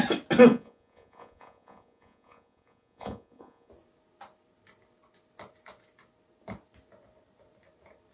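A short double cough near the start. Then scattered small clicks and taps as a screwdriver works out the screws holding a driver inside a Tronsmart T2 Plus Bluetooth speaker.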